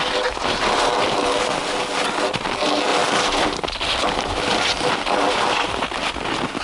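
Crunching and scraping of snow and bark as a man wrestles a long cherry log upright and onto his shoulder, with one sharp knock a little past three and a half seconds in.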